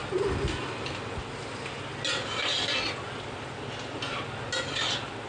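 A metal ladle scraping and knocking against the inside of an aluminium pressure cooker as the cooked yam curry is stirred and scooped, in two short bouts, the second near the end.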